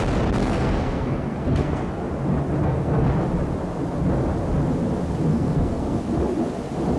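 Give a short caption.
Heavy thunderstorm: rain hissing steadily while thunder rumbles loudly.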